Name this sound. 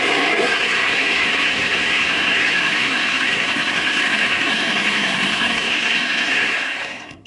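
metal lathe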